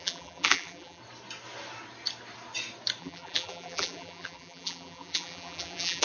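Close-up eating sounds: irregular sharp smacks and clicks as a man chews a mouthful of bamboo shoots and rice, eaten by hand from a plate.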